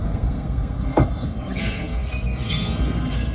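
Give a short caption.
Small diesel shunting locomotive running as it moves off along the track, with a steady low rumble.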